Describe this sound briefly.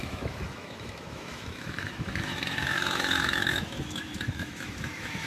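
Road traffic passing.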